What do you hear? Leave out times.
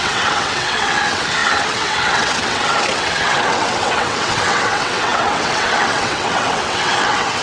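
Rail-motorway freight train behind a Class 186 electric locomotive passing at speed, its wagons loaded with lorry semi-trailers.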